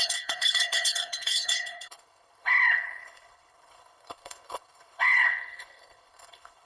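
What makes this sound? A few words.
peacock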